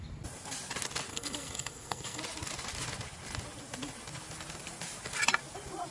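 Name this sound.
spoon and pot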